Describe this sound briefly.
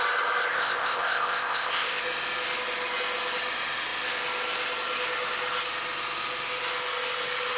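Belt grinder on a Scheppach BGS 700 combination grinder grinding a steel knife blank: the steady hiss of the abrasive belt on steel over the motor's hum.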